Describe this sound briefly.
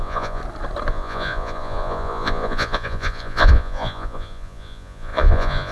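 Skateboard wheels rolling over concrete with steady rolling noise, broken by several sharp clacks of the board striking the ground.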